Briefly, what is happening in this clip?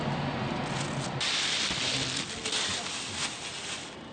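A few knife strokes through onion on a plastic cutting board.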